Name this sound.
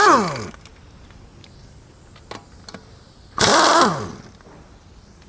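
impact wrench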